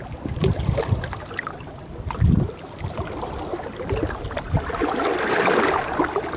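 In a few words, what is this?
ocean waves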